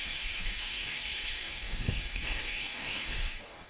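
Handheld hair dryer blowing, a steady rush of air with a thin high whine over it, switched off near the end.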